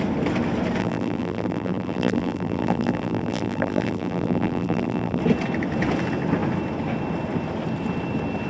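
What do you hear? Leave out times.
Engine and road noise heard from inside a moving vehicle, a steady rumble with small rattles and clicks throughout.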